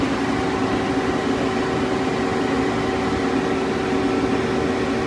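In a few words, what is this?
CNC lathe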